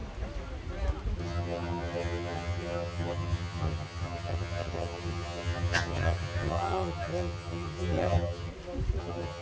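Players' and onlookers' voices calling and shouting across an open football pitch, over wind rumble on the microphone. There is a sharp knock a little past the middle and a low thump near the end.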